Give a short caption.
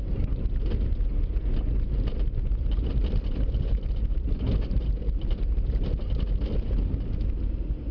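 Steady low rumble of a truck driving slowly on a snow-packed road, its engine and tyre noise heard from inside the cab.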